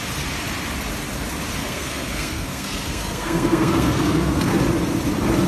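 Large DPTBS-1000 hydraulic press running: a steady mechanical hiss and hum, with a low steady hum coming in and the level rising a little just past halfway.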